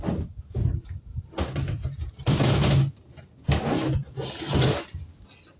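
Crumpled brown pattern paper rustling and crackling as hands handle it on a table, in about six short bursts, the loudest nearly two and a half seconds in.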